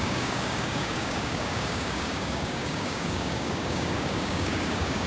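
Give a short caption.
Steady rushing noise of ocean surf breaking and washing up a wide beach.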